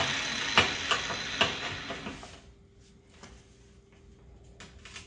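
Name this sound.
angle grinder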